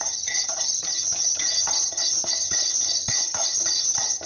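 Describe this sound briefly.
Whole urad dal being dry-roasted without oil in a stainless steel kadai: the grains are stirred around the pan, rattling and scraping, with a utensil clinking on the metal.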